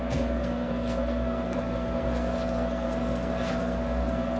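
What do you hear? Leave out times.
Monarch 10EE lathe running with a steady hum made of a few even tones.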